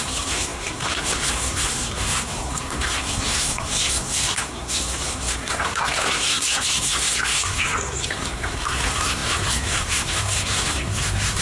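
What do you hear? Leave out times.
Steel-wool scourer scrubbing the skin of a pig's trotter, in repeated uneven strokes, with water trickling and sloshing in a steel basin as the trotter is dipped and lifted.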